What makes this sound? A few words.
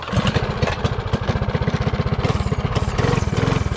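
mini bike engine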